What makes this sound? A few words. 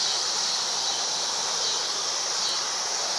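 insects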